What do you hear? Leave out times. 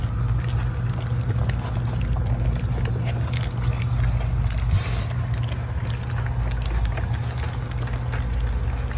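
A litter of Cane Corso puppies, just getting used to kibble, eating together from one bowl: a continuous patter of small chewing, smacking and lapping clicks over a steady low hum.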